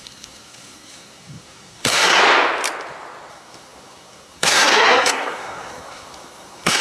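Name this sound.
revolver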